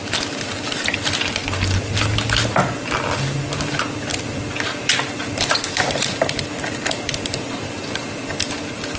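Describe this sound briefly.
A budgerigar bathing in a shallow tub of water among wet romaine lettuce leaves: irregular small splashes and pattering droplets with crinkling of the leaves. A faint steady hum runs underneath.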